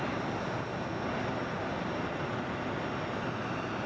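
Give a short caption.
Boeing 737-200's Pratt & Whitney JT8D turbofan engines running at taxi power as the jet rolls slowly past, a steady loud rush with a thin high whine over it.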